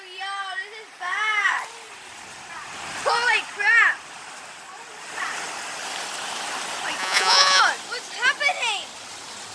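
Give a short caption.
Heavy storm rain pouring steadily, with high-pitched voices calling and talking over it at intervals.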